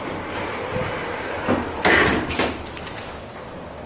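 Otis 2000 elevator's sliding doors closing after a floor is selected, shutting with a loud thump about two seconds in.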